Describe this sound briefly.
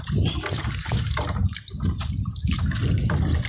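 Wet fishing net being hauled in by hand over a boat's side, water dripping and splashing off the mesh in many quick, irregular drops over a low steady rumble.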